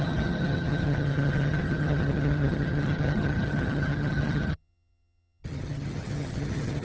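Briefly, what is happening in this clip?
Deep rumbling noise with a steady high whistle held over it, presented as the sound of Neptune: radio emissions converted into audible sound.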